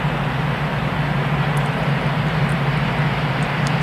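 ÖBB class 1116 Taurus electric locomotive hauling a train of tank wagons as it approaches: a steady low hum over an even running rumble.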